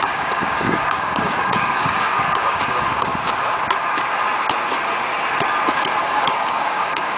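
Soccer ball being juggled: about a dozen short, sharp thumps of the ball against foot, thigh and chest, coming irregularly, roughly one every half to three-quarters of a second.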